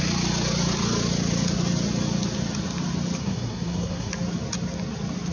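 Steady low engine hum, loudest at first and slowly fading, with a few faint ticks later on.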